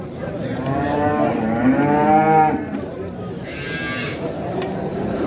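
Cattle mooing: one long moo that starts about a second in and lasts around two seconds, followed by a shorter, higher-pitched call.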